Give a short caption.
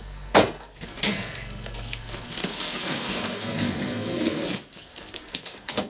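A cardboard shipping carton being opened: plastic strapping is cut off and a box cutter slices along the cardboard.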